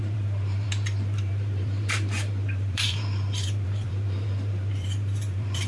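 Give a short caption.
Metal spoons clicking and scraping against each other, a plastic mixing bowl and a muffin tin as chocolate cake batter is spooned into paper cupcake cases: scattered sharp clicks.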